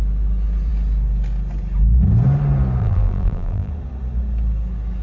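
BMW M Coupe straight-six through a Supersprint exhaust, idling, then blipped once about two seconds in: the revs climb quickly and fall straight back to idle.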